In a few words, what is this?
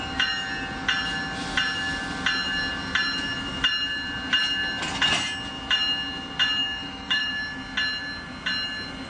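train bell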